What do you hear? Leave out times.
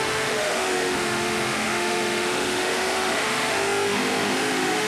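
358-cubic-inch small-block Chevrolet race engine running on an engine dynamometer.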